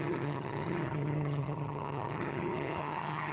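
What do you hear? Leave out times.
Electric hand (immersion) blender grinding chickpeas and cookie-dough ingredients in a glass jar.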